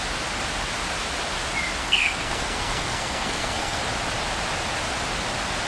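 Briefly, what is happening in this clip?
Steady rushing noise of rain and running stream water.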